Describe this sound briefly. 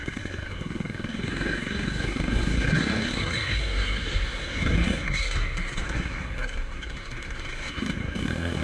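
Small off-road motorcycle engine running at varying revs, its pitch wavering up and down, with a few sharp thumps.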